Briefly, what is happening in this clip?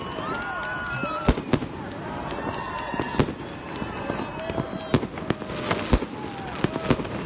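Aerial fireworks display.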